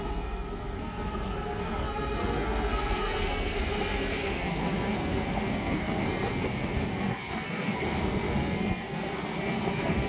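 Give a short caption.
A Class 66 diesel locomotive, with its EMD two-stroke engine, passes close at speed hauling a long train of cement tank wagons.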